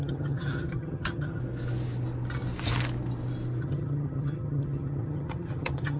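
Steady low hum of the WEN motor driving a lure-turning wheel with a popper lure mounted on it, with a few light metal clicks and a short rustle from handling, about a third and about halfway in.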